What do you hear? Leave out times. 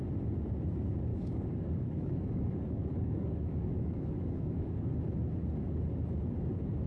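Jet airliner's engines and rushing air heard from inside the cabin during the climb after takeoff: a loud, steady low rumble.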